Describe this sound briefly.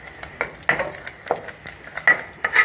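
Wooden spatula mashing soft cooked moong dal in a steel pressure cooker: a wet scraping.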